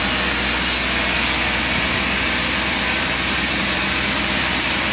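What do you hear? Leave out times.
Sawmill machinery running steadily: a constant engine and saw noise that does not change in level.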